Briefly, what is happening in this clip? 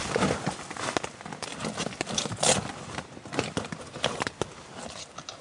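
Camping gear being handled.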